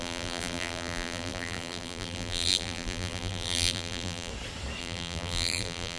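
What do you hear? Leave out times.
Birds calling over a steady low background rumble.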